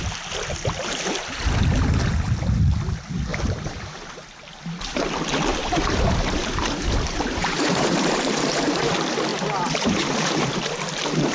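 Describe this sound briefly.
Canoe paddles dipping and pulling through river water, with water lapping along the hull.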